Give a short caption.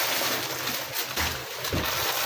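Clear plastic packaging crinkling and rustling as a packed shirt piece is picked up and handled.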